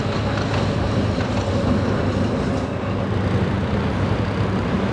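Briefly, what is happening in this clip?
Red diesel passenger train running along a seaside track, a steady rumble of the train and its wheels on the rails with an engine hum underneath.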